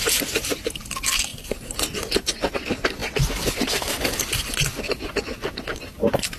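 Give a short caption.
Close-miked eating of crispy, sauce-coated fried food on skewers: crunchy bites and chewing, with many sharp crunches coming one after another.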